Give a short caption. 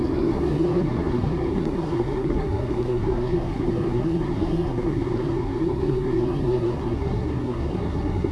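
Mercedes-Benz O405N2 city bus's diesel engine running steadily, its pitch sinking slightly for most of the stretch.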